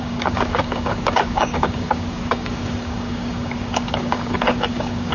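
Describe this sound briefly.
Small metallic clicks, clinks and knocks of a chainsaw being worked on by hand: a bar wrench on the side-cover nuts, the cover coming off and the derailed chain being handled back onto the bar and sprocket. A steady low hum runs underneath.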